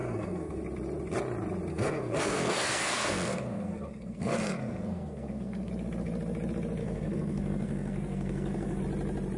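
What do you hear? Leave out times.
Engines revving up and down across a run of short clips, the pitch rising and falling again and again.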